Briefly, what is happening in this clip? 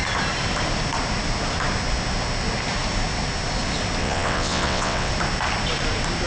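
Table tennis rally: the ball ticking sharply off the paddles and the tabletop in quick back-and-forth runs, with short pauses between points.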